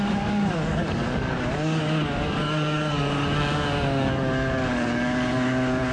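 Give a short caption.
100cc two-stroke kart engine under hard throttle.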